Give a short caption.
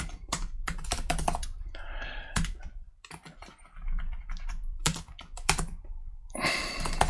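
Typing on a computer keyboard.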